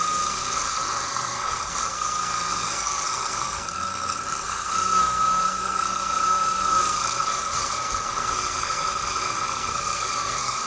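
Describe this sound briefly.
Motor-driven fine wire wheel spinning steadily while a steel rifle barrel is worked against it, a high whine that wavers and dips in pitch again and again over a scratchy hiss. This is carding: wheeling off the loosened, converted rust between rust-bluing passes.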